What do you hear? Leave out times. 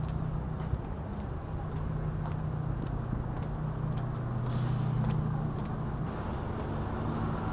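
Road traffic.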